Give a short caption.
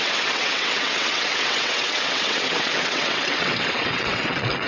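Heavy rain pouring steadily, with muddy rainwater rushing along the ground in a runoff stream.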